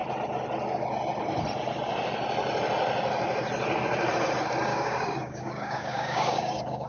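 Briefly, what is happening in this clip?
Electric motor and geared drivetrain of a Carisma SCA-1E Range Rover RC scale crawler whining steadily as it crawls over rough trail ground, heard close up from a camera on its bonnet.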